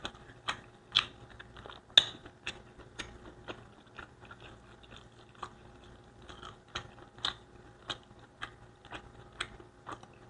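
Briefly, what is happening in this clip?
Close-miked chewing and mouth sounds of a person eating Bicol Express with rice.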